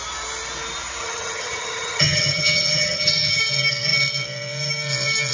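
Dremel rotary tool spinning up with a rising whine that settles to a steady pitch, then its grinding stone bites into the edge of a rusty steel mower blade, adding a louder, harsher grinding rasp as sparks fly. The grinding cuts off sharply near the end.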